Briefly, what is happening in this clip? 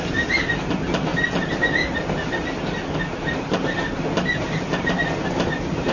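Electric multiple-unit train running, heard from inside the cab: a steady rumble of wheels on rail with a high, wavering squeal from the wheels on the curve.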